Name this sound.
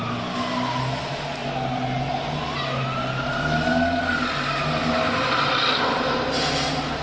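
siren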